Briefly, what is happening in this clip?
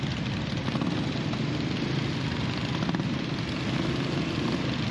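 Engines of a crowd of vintage British single-cylinder and twin motorcycles, mostly AJS and Matchless, running together: idling, with some blipping and pulling away.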